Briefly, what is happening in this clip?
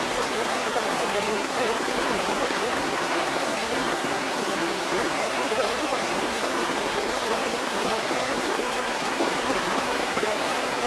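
Shallow mountain stream running over stones and gravel: a steady, unbroken rush of water.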